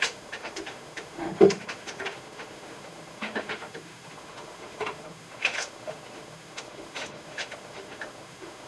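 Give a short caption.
Scattered light clicks and knocks of plastic fittings and parts being handled on a wooden board.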